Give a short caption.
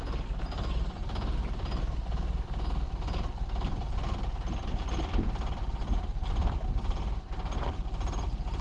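Jeep Wrangler YJ's engine running at low speed as the Jeep creeps down a steep two-foot sandy drop into a wash, over a steady low rumble.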